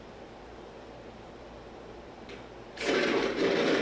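Dry-erase marker writing on a whiteboard: faint at first, then a loud, noisy stretch lasting about a second, about three seconds in.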